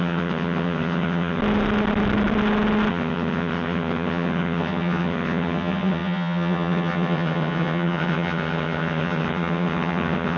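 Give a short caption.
Sport motorcycle engine heard on board at speed on a race track, running hard with its note rising and falling slowly through the corners and a few abrupt jumps in pitch at gear changes, over a steady rush of noise.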